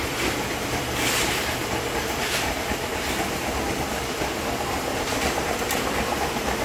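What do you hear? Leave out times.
Steady mechanical hum and noise.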